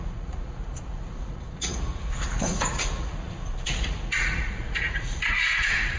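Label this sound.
radar cart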